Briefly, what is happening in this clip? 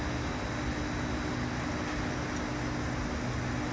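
Twin-motor industrial wet and dry vacuum cleaner running with steady suction through its hose, a loud even rush with a motor hum.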